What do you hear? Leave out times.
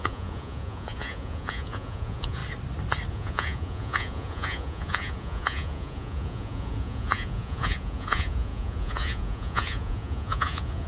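Small stainless steel Opinel knife slicing vegetables on a chopping board.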